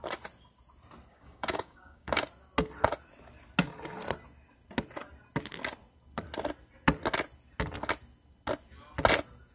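Hairbrush bristles swept against the phone's microphone in short, scratchy strokes, roughly one or two a second at an uneven pace.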